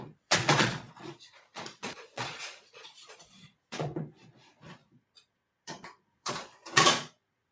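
Objects being handled and moved around on a desk: irregular bumps, knocks and rustles, the loudest about half a second in and again about six and a half seconds in.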